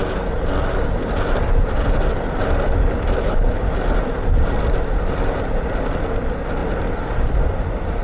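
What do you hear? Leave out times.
Moped engine running steadily while riding along a street, with wind rumbling on the microphone.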